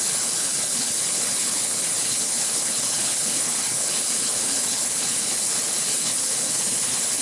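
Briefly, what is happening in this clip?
A loud, steady hiss with no tone in it, heaviest in the high range, that starts and cuts off abruptly.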